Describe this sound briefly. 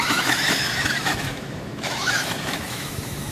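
Small electric RC off-road truck's motor and gearbox whining, the pitch rising and falling with the throttle as it drives and climbs, with occasional low thumps in the later part.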